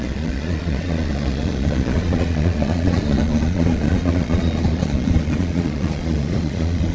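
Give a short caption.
Long freight train's cars rolling past close by, steel wheels clattering steadily over the rails.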